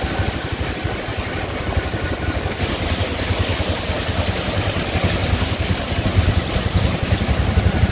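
A vehicle moving along a flooded, rain-soaked street: a steady low rumble with an even hiss of wet road and rain. It cuts off suddenly at the end.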